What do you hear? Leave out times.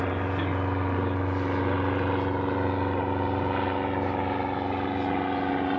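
Cub bush plane's piston engine and propeller droning as it flies past.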